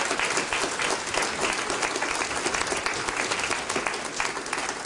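Audience applauding, many hands clapping at a steady level throughout.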